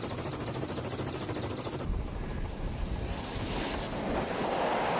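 Rapid rotor chop of a Kamov coaxial-rotor helicopter in flight. About two seconds in it cuts abruptly to the rushing roar and high whine of a carrier fighter jet's engines, growing louder as the jet lands on the deck.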